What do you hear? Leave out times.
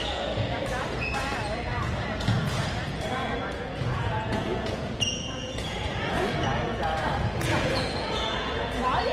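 Pickleball paddles hitting plastic balls and balls bouncing on a hardwood gym floor, many sharp pops scattered irregularly from several courts at once, echoing in a large hall over the chatter of voices.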